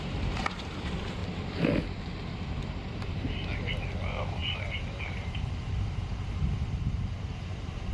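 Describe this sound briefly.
Outdoor road noise: a steady low rumble of wind on the microphone, with a pickup truck driving up and stopping.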